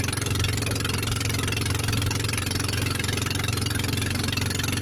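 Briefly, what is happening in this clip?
A boat's engine running steadily underway, a constant low drone, with the hiss of water rushing past the hull.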